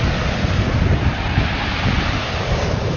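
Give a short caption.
Sea waves breaking and washing up a shingle beach, with wind buffeting the microphone.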